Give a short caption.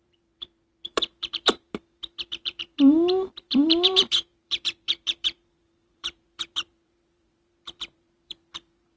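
Young lovebird chick giving quick high chirps and clicks in short runs.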